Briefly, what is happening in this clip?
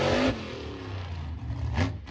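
Monster truck engine revving hard.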